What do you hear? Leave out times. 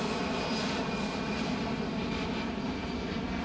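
The twin CFM56 turbofan engines of an Airbus ACJ319 (A319-115/CJ) run at takeoff power as the jet lifts off and climbs past.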